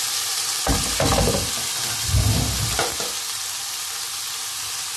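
Cherry tomatoes, shallot, garlic and ginger sizzling steadily in hot oil in a frying pan, with a few brief low knocks about a second in and again around two to three seconds in.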